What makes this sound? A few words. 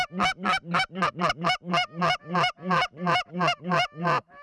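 goose call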